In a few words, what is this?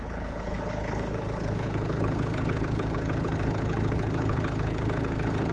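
diesel engine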